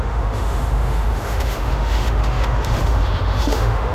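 Steady outdoor background noise, a low rumble with a faint hiss, with a few faint clicks in the middle and near the end.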